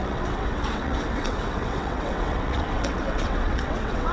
cemetery, novigrad, croatia - sounds at night with small owl
singing from afar, people, steps, cat ...